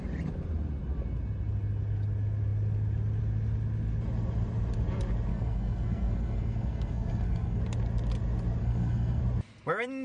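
Land Rover Defender 130 camper driving on a wet road: a loud, steady low drone of engine and road noise that lifts slightly in pitch about a second in, then cuts off suddenly near the end.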